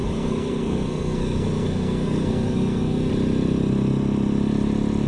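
Janus Halcyon 450's single-cylinder engine running steadily at road speed, with a steady rush of wind.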